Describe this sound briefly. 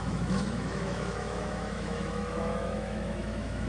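Car engine and road noise heard from inside a moving car, a steady low drone.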